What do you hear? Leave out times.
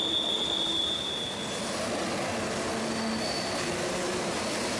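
CN grain train's cars rolling past with steady wheel and rail noise.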